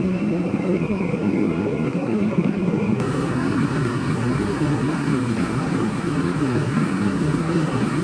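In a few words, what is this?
gas burner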